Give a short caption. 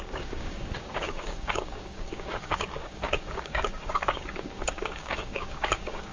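Close-miked chewing of a sausage-and-onion bread roll: soft, irregular crackles and crunches of the golden crust as she bites and chews.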